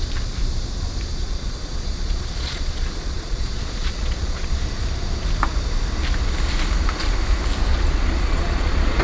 Dachang Rd., Pingzhen Dist. - train runs through
train runs through, Cicadas, Traffic sound